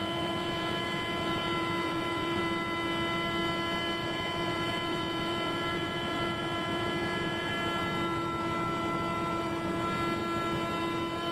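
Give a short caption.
Portable crankshaft grinding machine running on a crankpin of a MAN 6L32/40 marine diesel, giving a steady whine of several high tones over a low rumble.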